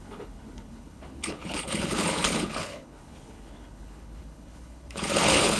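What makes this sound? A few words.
sewing machine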